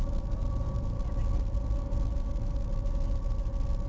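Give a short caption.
SeaBus passenger ferry's diesel engines running steadily under way: a constant low drone with a steady whine on top.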